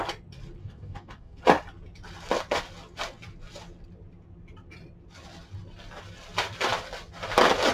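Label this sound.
bubble wrap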